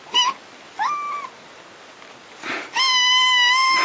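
Kitten meowing three times: a short meow, a rising one about a second in, then a long, loud, steady meow near the end.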